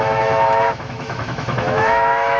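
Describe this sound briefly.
Steam locomotive whistle blowing a long blast, a short one and another long one, the close of a grade-crossing signal.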